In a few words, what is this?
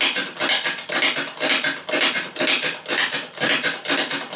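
bottle jack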